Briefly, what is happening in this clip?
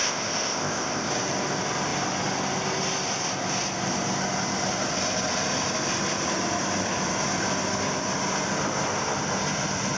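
Earthsaver P13 wood grinder with a CAT 3412 V12 diesel engine, running steadily under load while grinding wood into mulch. A continuous dense grinding noise sits over a steady engine tone.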